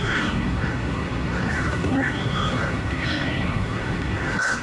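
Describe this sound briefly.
Many birds calling at once in a busy, overlapping chorus of short calls and chatter, with a few louder, sharp calls standing out.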